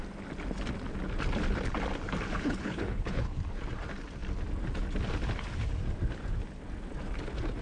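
Mountain bike riding a dirt trail: a constant rumble of wind and tyres on the mic, with frequent short rattles and knocks from the bike over bumps.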